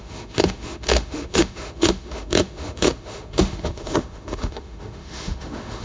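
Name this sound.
scissors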